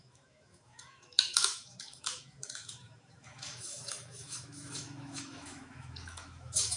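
A person eating with her fingers close to the microphone: wet lip smacks and chewing, with a cluster of sharp smacks about a second in. A low steady hum runs underneath.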